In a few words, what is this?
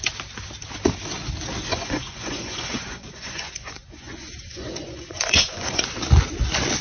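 scissors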